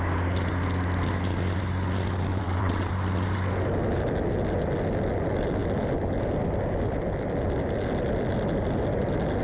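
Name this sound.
motorcycle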